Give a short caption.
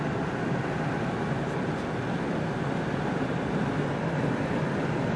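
Steady driving noise inside a truck's cab: tyre and engine noise blended into one even rumble at a constant cruising speed.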